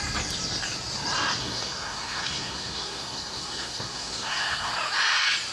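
Rainforest ambience in a downpour: steady rain hiss under a constant high insect drone, with faint chirps early on and a short louder swell of rushing noise about four and a half seconds in.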